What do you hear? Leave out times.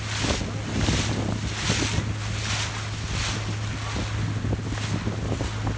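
A boat's motor drones steadily while the boat is under way towing a rider, with the rush of the wake and wind buffeting the microphone.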